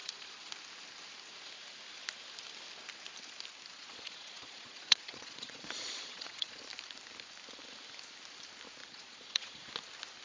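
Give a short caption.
Steady rain falling, with scattered louder drops striking close by as sharp ticks.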